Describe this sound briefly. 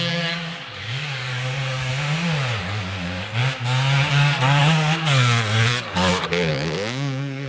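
Enduro dirt bike engines revving up and down over and over as the riders work the throttle and shift gears through the woodland trail.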